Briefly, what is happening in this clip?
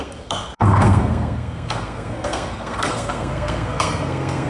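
Clicks and knocks of a door being handled and latched, in short edited pieces.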